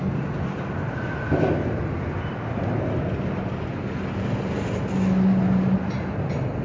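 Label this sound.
freight train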